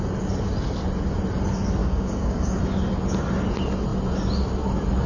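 Steady high-pitched insect chorus over a low steady hum, with a single sharp click a little before four seconds in.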